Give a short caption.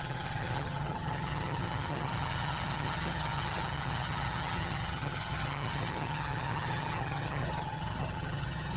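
Motor vehicle running on the move, a steady noisy drone with a wavering engine whine.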